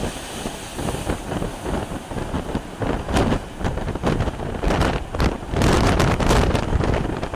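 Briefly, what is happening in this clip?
Storm wind buffeting the microphone over the wash and crash of heavy surf breaking against a sea wall.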